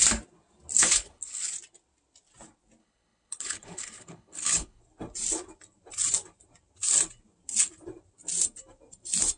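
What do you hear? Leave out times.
Bomdong (Korean spring cabbage) leaves being cut into pieces by hand.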